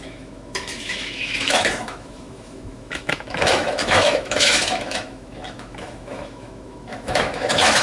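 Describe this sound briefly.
Plastic parts of a Hot Wheels Ultimate Gator Car Wash toy playset clattering and rattling as it is handled by hand. The clatter comes in three bursts.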